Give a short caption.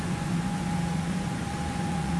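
Electric fuel pump module running steadily in its tank on a bench test, a constant whine over a pulsing low hum, with two faint clicks.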